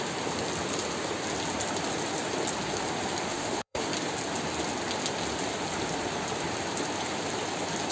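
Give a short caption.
Steady rain falling on leaves, concrete paths and puddles.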